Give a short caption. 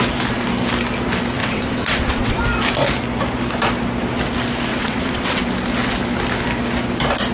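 Plastic bubble-wrap packaging being handled, crinkling and rustling, with scattered sharp clicks and taps.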